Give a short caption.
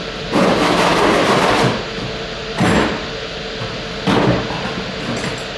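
Electric pottery wheel running with a steady hum while wet clay is worked on it by hand.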